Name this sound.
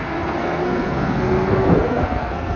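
fire truck siren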